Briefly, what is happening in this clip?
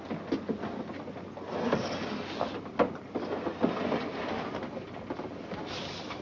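Clicks and knocks of hands working at a wooden cabinet radio set.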